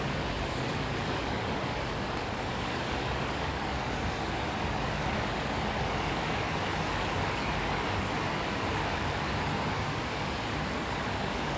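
Steady road traffic noise, an even rush with no distinct events.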